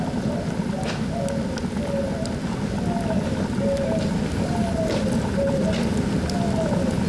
Sound effects > Objects / House appliances
Sopa de frijoles El Salvador
Sound of a pot in a kitchen cooking beans. Captured with a Zoom H5 in Ecoparque El Espino, close to San Salvador, El Salvador.
beans, cooking, el-salvador, field-recording, food, kitchen, san-salvador